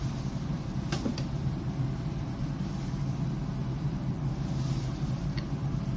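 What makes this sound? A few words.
hum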